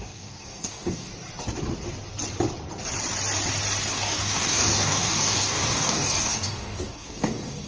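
Semi-automatic flap-folding carton sealer running for about four seconds, a steady loud hiss over a low hum that starts about two and a half seconds in and cuts off suddenly. A few knocks of cartons being handled on the roller conveyor come before and after it.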